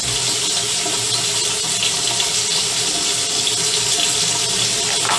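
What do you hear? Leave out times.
Water running steadily from a tap.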